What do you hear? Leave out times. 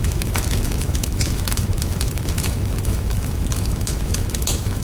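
Wood fire crackling: irregular sharp snaps and pops over a steady low rumble of burning, with a few louder snaps here and there.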